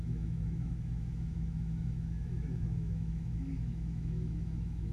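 Steady low hum and rumble inside an enclosed Ferris-wheel gondola as it turns, with faint muffled voices.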